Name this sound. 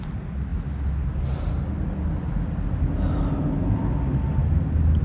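vehicle engine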